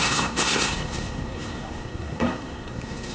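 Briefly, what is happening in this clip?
A plastic seasoning shaker being handled and set down on a wooden table.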